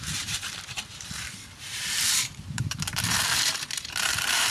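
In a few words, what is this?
pouring grain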